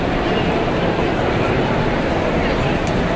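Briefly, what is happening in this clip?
Steady crowd babble: many indistinct voices talking at once, none clear enough to make out words.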